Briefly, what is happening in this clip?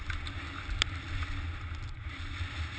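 Mountain bike descending a loose rocky track: tyres rattling and crunching over stones, with wind buffeting the camera's microphone as a steady low rumble. A few sharp knocks from the bike hitting rocks.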